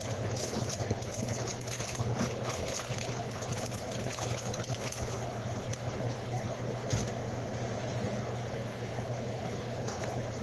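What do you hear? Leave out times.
Steady hum of a kitchen appliance or fan, with scattered light rustles and knocks: plastic bags of vegetables handled and produce set down on a cutting board.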